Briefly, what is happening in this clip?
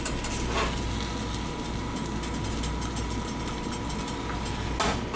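Spatula tapping and scraping against a small skillet as an omelette is worked, in irregular clicks and knocks. A faint steady hum runs underneath.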